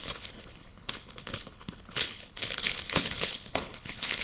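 Crinkly plastic packaging rustling and crackling in irregular bursts as it is handled and opened.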